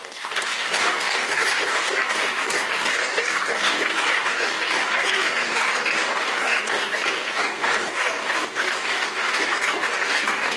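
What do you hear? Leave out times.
Audience applauding.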